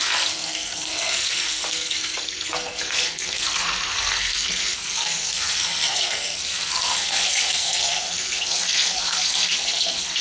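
Handheld shower spraying steadily onto sock-covered feet and a tiled shower floor, water running and splashing.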